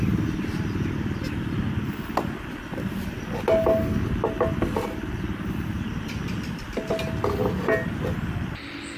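Handling of a hollow PVC model truck cab: a series of sharp clicks and knocks as it is turned over in the hands and set on a metal workbench, several of them ringing briefly. A steady low rumble underneath stops near the end.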